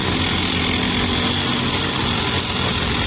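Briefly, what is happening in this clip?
Honda GX35 four-stroke engine of a backpack brush cutter running steadily at high revs while its 2.4 mm nylon line whips through grass and weeds along a kerb.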